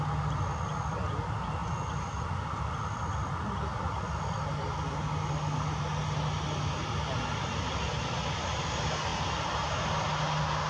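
Boeing 737-800 jet engines running at low taxi thrust, a steady rumble and hiss that grows louder near the end as the airliner turns onto the runway.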